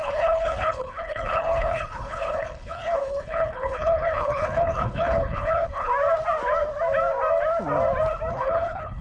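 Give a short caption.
A pack of beagles baying on a swamp rabbit's track.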